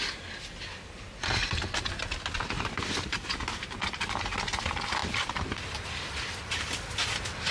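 Rapid rustling and light clattering of camping gear being handled, starting about a second in and going on as a dense run of small clicks and knocks.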